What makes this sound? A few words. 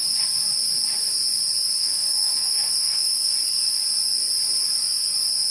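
insects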